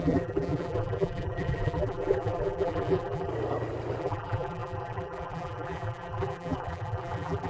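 Motorcycle engine running steadily while riding along a road, with wind and road noise. The overall level eases a little in the second half.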